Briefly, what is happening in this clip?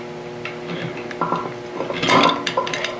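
Steel 1-2-3 blocks, an angle block and a cast spindexer being unbolted and moved about on a surface plate: scattered metal clinks, clicks and short sliding scrapes.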